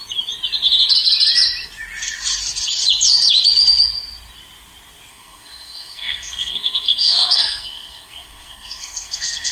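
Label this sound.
paper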